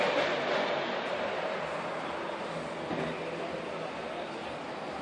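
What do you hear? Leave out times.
A track-day car passing at speed along the pit straight.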